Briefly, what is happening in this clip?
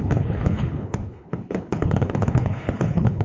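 Aerial fireworks display: rapid, overlapping shell bursts booming and crackling almost without pause, with a few brief lulls.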